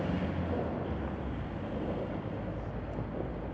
Burgstraße, Giebichenstein, Halle (Saale), Deutschland - Burgstraße, Halle (Saale) - cars passing on a cracked road
Burgstraße, Halle (Saale) - cars passing on a cracked road. [I used the Hi-MD-recorder Sony MZ-NH900 with external microphone Beyerdynamic MCE 82]